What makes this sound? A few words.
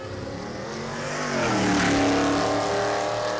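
car engine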